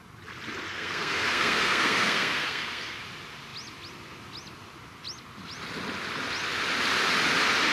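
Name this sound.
waves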